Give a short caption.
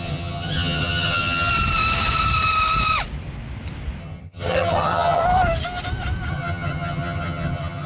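Electric motor of a radio-controlled tunnel-hull powerboat whining in several bursts of throttle, its pitch rising and falling.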